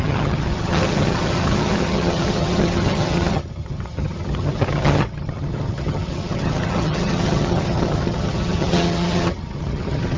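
Quadcopter drone's motors and propellers buzzing steadily with a low hum, recorded by the drone's own camera, with wind rushing over the microphone. The noise dips briefly twice, a few seconds in and again near the end.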